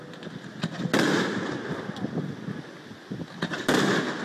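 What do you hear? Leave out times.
Aerial firework shells bursting.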